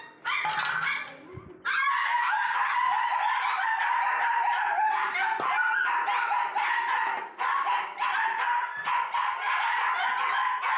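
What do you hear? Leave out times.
Bull terrier puppies barking and yipping, high-pitched.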